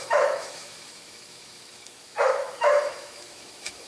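A dog barking in the background: one bark just after the start and two more about two and a half seconds in. A faint click near the end.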